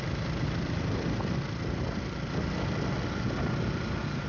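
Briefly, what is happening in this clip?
Engine of a moving vehicle running steadily, with road and wind noise rushing past the microphone.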